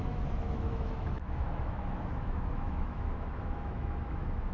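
Steady low outdoor rumble with a faint steady hum running through it.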